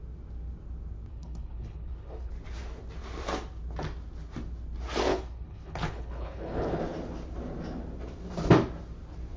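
Scattered knocks and clicks of objects being handled, with one louder thump about eight and a half seconds in, over a steady low hum.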